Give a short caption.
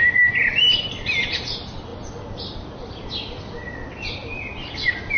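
Songbirds singing.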